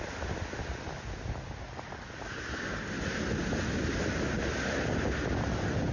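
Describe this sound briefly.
Sea waves surging and washing against a rock breakwater, with wind buffeting the microphone in low rumbling gusts.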